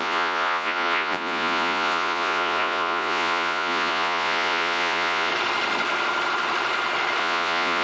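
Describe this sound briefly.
The six-cylinder engine of a Cessna 210D Centurion running steadily as the airplane taxis onto the runway before takeoff, heard inside the cockpit.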